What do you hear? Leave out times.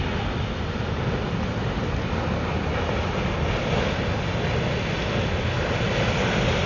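Inland motor cargo ship passing close by: a steady low engine drone with the rush of its bow wave, slowly getting louder as it comes by, with wind on the microphone.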